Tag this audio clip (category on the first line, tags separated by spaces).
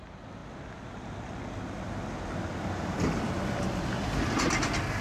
Soundscapes > Urban
bus transport vehicle